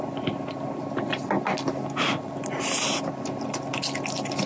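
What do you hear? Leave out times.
Close-up eating sounds: a metal spoon clicking and scraping against a plastic takeout tray, and chewing of fried rice, with a faint steady hum underneath.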